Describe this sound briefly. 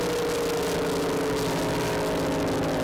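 Engines of several racing powerboats running flat out as the boats pass, loud and steady, their pitch dipping and rising as they go by.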